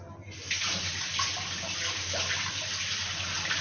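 Paratha sizzling on a hot iron tawa: a steady hiss with fine crackling that starts suddenly about a second in.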